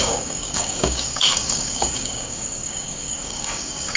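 Close-up eating sounds of a person chewing rice and curry by hand: soft wet chewing with a few sharp mouth clicks, about one and a half seconds in and again near the end, over a steady high trill of night insects such as crickets.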